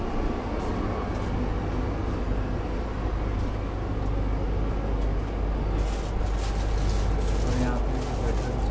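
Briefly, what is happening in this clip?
Steady low rumble and hiss inside an ETS electric train carriage.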